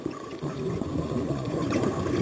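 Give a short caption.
Scuba regulator breathing heard underwater through the camera housing.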